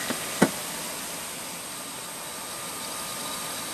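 Two faint, short clicks of hard plastic LEGO pieces being handled within the first second, then only a faint steady hiss of room tone.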